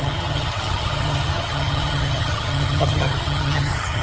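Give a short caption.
A male turkey gobbling in short bursts.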